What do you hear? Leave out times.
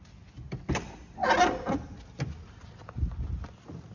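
Car doors of a 1983 BMW 733i sedan being handled: latch and handle clicks and a short rattling creak, low thumps.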